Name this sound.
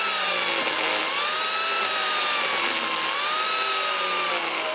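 angle grinder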